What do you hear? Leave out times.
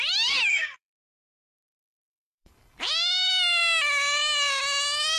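Domestic cats caterwauling in a fight: long, wavering, drawn-out yowls, one after another, broken by short silences. Two of the cries are harsher and noisier than the rest.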